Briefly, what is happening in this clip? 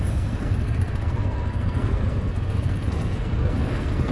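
Adventure motorcycle riding slowly down a loose dirt trail: a steady low rumble of engine and tyres.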